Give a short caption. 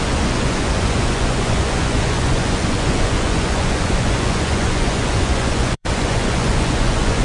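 Steady pink noise test signal played as a stereo channel check, switched between the left and right speakers.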